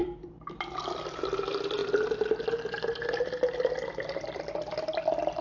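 Water running into a container, the pitch of the filling rising steadily as it fills up. A couple of sharp clicks come just before the water starts.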